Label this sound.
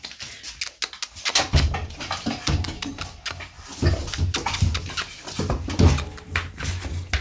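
dog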